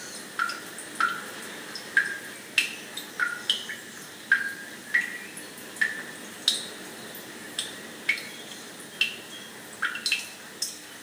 Inverewe Gardens, Poolewe, Achnasheen, UK - Another tuneful urinalysis
We took our tiny Eriba on the North Coast (of Scotland) 500 and holed up here for the night. It was raining really hard but I braved the wet to go for my late night pee in the campsite loos. It was deserted and as I stood there I was entertained by the tune being played in the very slow filling cistern: drip, driplet, drippity, drip, drip. It was great and a big contrast to the wild lashing rain outside. I used my iPhone 5 to record this mono track
5 May 2016